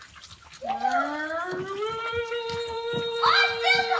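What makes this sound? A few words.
voice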